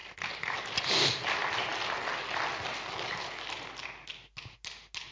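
Congregation applauding for several seconds, the clapping thinning out into a few last separate claps near the end.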